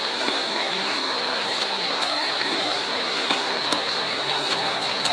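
Steady rush of water, with a steady high-pitched whine above it and a few faint clicks.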